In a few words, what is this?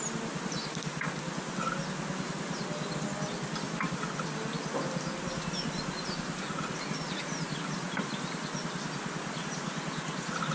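bird feeder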